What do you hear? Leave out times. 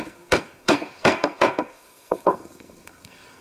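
Hammer tapping wooden Langstroth hive frame pieces together.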